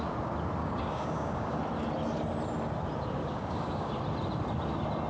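Steady low rumble of a train approaching an activated grade crossing, with birds chirping faintly.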